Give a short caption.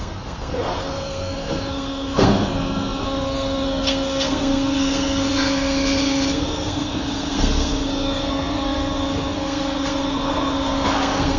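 Bio-waste handling machinery running: a walking-floor feeder and screw conveyor giving a steady hum, with scraping and rustling as moist leafy waste is pushed into the turning screw.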